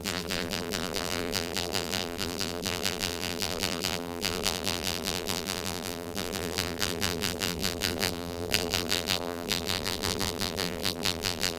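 Chip brush scratching and rubbing as it dabs and strokes paint onto a ridged lamp base: a fast, irregular run of short brush strokes with a few brief pauses.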